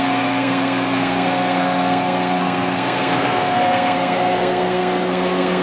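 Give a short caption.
Self-propelled straddle harvester working over a row of olive trees, its engine and machinery running loud and steady with a constant hum.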